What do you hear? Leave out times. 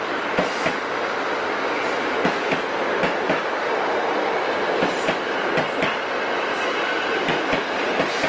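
Passenger coaches rolling past on the rails, a steady rumble with regular sharp clicks as the wheels cross rail joints, often in quick pairs.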